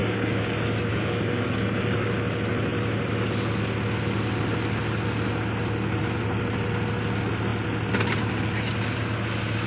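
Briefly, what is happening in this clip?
Steady low hum of a car's engine heard from inside the cabin, under an even hiss of rain on the car.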